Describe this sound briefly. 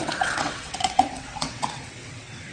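Thick mango drink poured from a ceramic bowl into a glass jug, splashing.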